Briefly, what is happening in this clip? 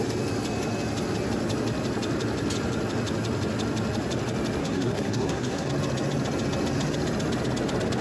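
Automatic V-fold facial tissue folding machine running steadily, its rollers and folding mechanism making a fast, even rhythmic clatter.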